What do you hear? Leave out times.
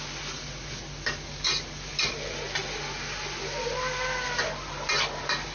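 Water spinach stir-frying in a metal wok: a steady sizzle, with a spatula knocking and scraping against the pan in quick clusters of strikes, several times over.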